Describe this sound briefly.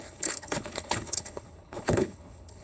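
A hand socket ratchet clicks and metal parts clink as bolts are worked off a car audio amplifier's metal mounting bracket. Irregular handling knocks run through it.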